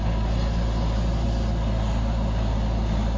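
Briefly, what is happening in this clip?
Heavy diesel engine running steadily under load, with a few scattered knocks and clanks.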